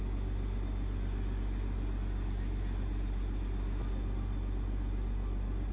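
Fishing trawler's diesel engine running steadily: a loud, even, deep drone with no change in speed.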